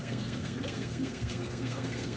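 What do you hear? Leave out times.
Steady rushing background noise with a constant low hum and a few faint ticks.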